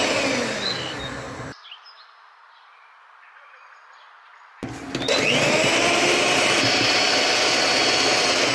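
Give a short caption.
Electric hand mixer with steel beaters whisking eggs in a plastic bowl, run in three bursts. Its motor whine rises in pitch as each burst starts and falls as it slows. Birds chirp faintly in the pauses.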